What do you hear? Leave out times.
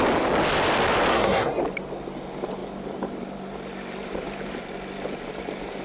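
Jet ski running fast, its engine almost buried under a loud rush of wind on the microphone.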